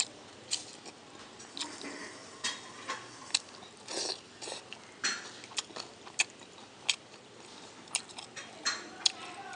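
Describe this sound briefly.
Wooden chopsticks clicking and scraping against a ceramic bowl.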